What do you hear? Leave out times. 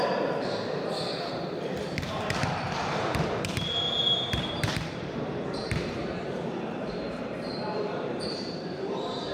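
Voices calling and shouting in an echoing sports hall during a break between volleyball rallies, with scattered sharp knocks of a volleyball bouncing on the floor.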